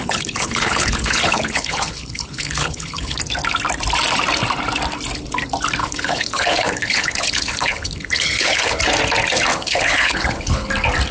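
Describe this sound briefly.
Water pouring from a hose into a metal basin of raw chicken pieces, splashing and trickling as hands rub and rinse the meat, with a few sharper splashes now and then.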